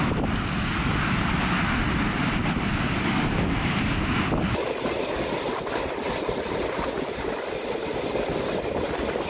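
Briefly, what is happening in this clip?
Wind buffeting the microphone over the sound of beach surf, a loud, steady rumble.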